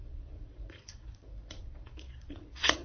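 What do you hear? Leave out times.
Close-up mouth sounds of a person biting into and chewing a sugar-coated Quarkbällchen (fried quark ball), with many small wet clicks.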